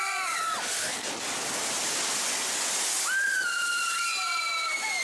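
Log flume riders screaming as the boat plunges, with rushing, spraying water. A held scream ends just under a second in, about two seconds of water rushing and spray follow, then a second long scream begins past the three-second mark and sinks slowly in pitch.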